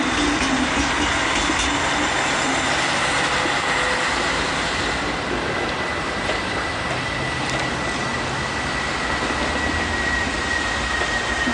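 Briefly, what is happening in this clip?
CC 6500-class electric locomotive CC 6575 running slowly past, a steady low hum and rumble growing louder as it comes near.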